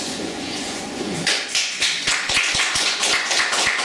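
Small audience applauding, starting about one and a half seconds in, with separate hand claps easy to pick out.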